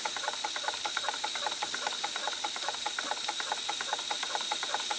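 Wilesco D222 toy steam engine's twin cylinders running on live steam at slow tick-over: a rapid, even ticking of exhaust beats over a steady steam hiss.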